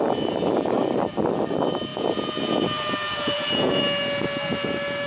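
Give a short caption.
A Multiplex Gemini radio-controlled model airplane flying high overhead, its motors giving a thin, steady whine of several high tones.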